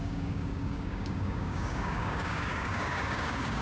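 Road traffic going by: a steady low rumble, with one passing vehicle's tyre and engine noise swelling up in the second half.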